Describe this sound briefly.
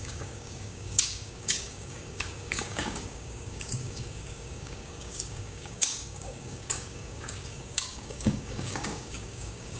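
Eating sounds from someone eating rice and fried fish with their hands.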